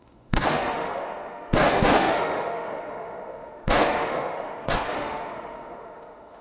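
Five large firecrackers going off one after another, two of them close together, each a sharp bang trailing off in a long echo through the woods.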